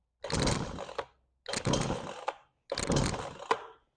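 Titan TTL759CHN two-stroke chainsaw's recoil starter cord pulled three times, each pull a rasping whirr of about a second with short silences between. The cold engine does not catch.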